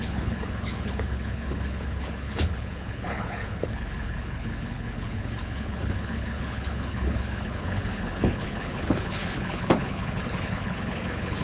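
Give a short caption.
Bus engine idling with a steady low hum, heard from inside the bus cabin.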